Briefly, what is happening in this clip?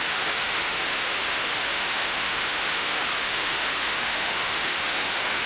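Heavy rain pouring steadily.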